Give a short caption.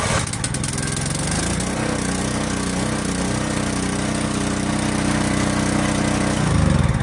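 Champion 3500-watt gasoline portable generator with a homemade plasma (CDI) ignition being electric-started. It catches at once and runs steadily.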